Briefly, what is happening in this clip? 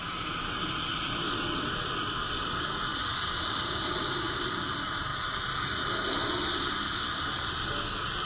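MAP gas and oxygen torch flame hissing steadily as it is held on a crucible of gold-plated computer pins to melt them.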